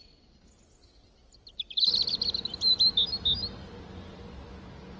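Bird chirping: a quick run of rapid high chirps about two seconds in, then a few louder separate notes.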